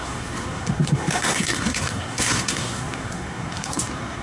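Light crinkling and clicking of a plastic snack-cake wrapper being handled, with a bite and chewing of the soft waffle, in scattered short ticks that cluster about a second in, two and a half seconds in and again near four seconds.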